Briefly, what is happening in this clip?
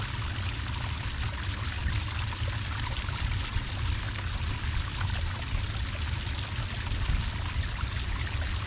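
Small cascade of water pouring steadily onto sand, a continuous splashing trickle with a low rumble beneath it.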